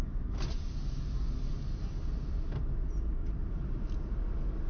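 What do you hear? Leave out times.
Car driving on the road, heard from inside the cabin: a steady low rumble of engine and tyres.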